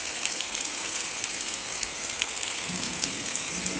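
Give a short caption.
Heavy rain falling steadily on a tin roof and foliage.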